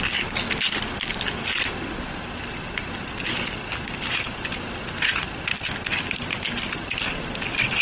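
Plastic twisty puzzle turned by hand: a 3x3x2 built from two fused 2x2 puzzles with 3D-printed extensions, its layers clicking and scraping in short flurries of turns, with a pause about two seconds in.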